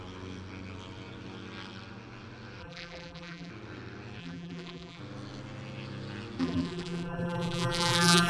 Silverstone Circuit, Towcester, UK - British Motorcycle Grand Prix 2018 ... moto one ...
British Motorcycle Grand Prix 2018 ... moto one ... free practice three ... maggotts ... lavalier mics clipped to sandwich box ...
25 August 2018